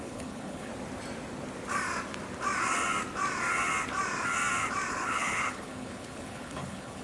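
An animal calling: a quick run of about five calls, each a little over half a second long, starting about one and a half seconds in.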